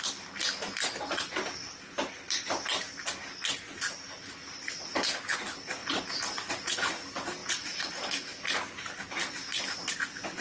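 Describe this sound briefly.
Close-miked eating of cooked chicken pieces by hand: open-mouthed chewing and smacking, with many irregular sharp wet clicks and small crunches.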